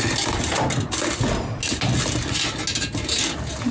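Soft rustling and light scraping of hands handling a large rosette succulent and a small white pot, with a few faint knocks as the plant is tried in the pot.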